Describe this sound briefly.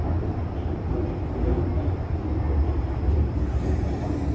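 An MTR M-train electric multiple unit running at speed, heard from inside the car by the doors.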